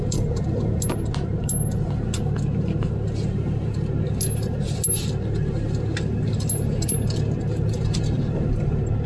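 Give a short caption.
Steady low hum of a pickup's engine and tyres inside the cab while driving slowly.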